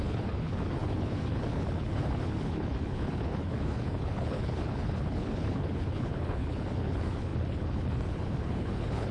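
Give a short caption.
Harley-Davidson XL1200R Sportster's air-cooled 1200 cc V-twin running steadily at cruising speed, with heavy wind noise on the microphone.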